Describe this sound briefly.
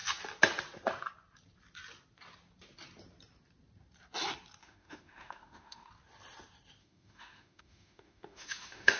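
Small plastic cases and pots handled and tipped over a glass dish, with glitter and sequins falling onto slime.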